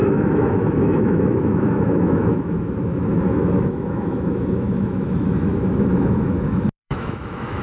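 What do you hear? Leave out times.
Twin-engine Airbus A320-family jet airliner at takeoff power during takeoff and climb-out, a dense, steady engine rumble.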